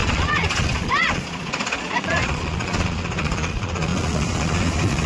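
Combine harvester and tractor diesel engines running with a fast, even clatter, with a couple of short high voice calls about half a second in. Near the end a hiss joins as the combine's unloading auger starts pouring threshed wheat into the tractor trolley.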